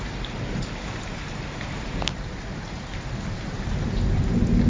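Steady rain, with a low rumble of thunder that swells about three and a half seconds in and grows louder toward the end. A single sharp tick comes about one and a half seconds in.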